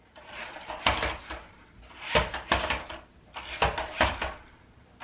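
Small remote-control stunt car clattering and whirring in three short bursts as it is driven and spun over a rug.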